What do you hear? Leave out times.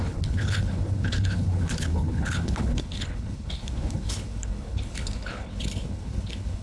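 Small knife cutting a green bell pepper held in the hand: a string of faint, crisp cuts and clicks.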